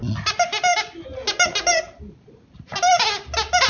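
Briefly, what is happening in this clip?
Orange plush squeaky toy squeaking as a dog bites and chews it, in five clusters of rapid squeaks with short pauses between.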